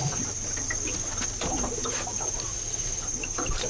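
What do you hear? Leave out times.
Scattered knocks and clunks of gear being handled in a boat.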